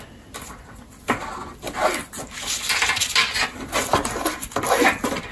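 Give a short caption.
African grey parrot scratching and digging through seed mix on newspaper at the cage bottom: irregular bouts of crinkling paper and scattering seeds, with short pauses between them.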